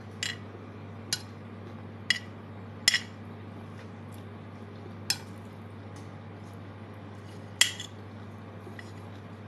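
Metal spoon clinking against a plate in six separate sharp taps spread over several seconds, over a steady low hum.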